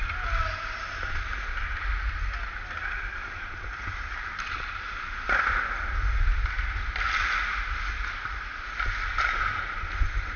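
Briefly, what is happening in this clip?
Hockey skates scraping and carving on the ice, heard from a camera worn by a skating player, over a steady low rumble of motion. A few sharp clacks of stick and puck cut through.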